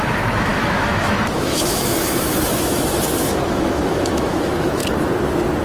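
Steady outdoor background rumble, like distant traffic. About one and a half seconds in, a hiss lasting about two seconds rises over it, and a faint steady hum sets in.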